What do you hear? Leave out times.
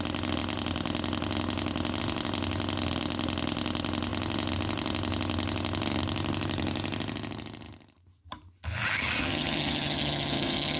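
Microcosm R28 model 45-degree V-twin petrol engine (4.3 cc) being spun by an electric drill starter.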